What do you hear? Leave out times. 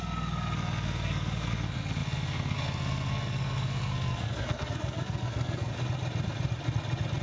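Motorcycle engine running steadily while riding.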